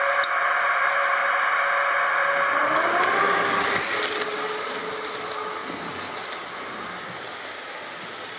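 Model DB class 420 S-Bahn train running on its track: the electric motor whines over the rattle of the wheels, with the whine rising in pitch about two and a half seconds in. The sound fades steadily as the train runs away.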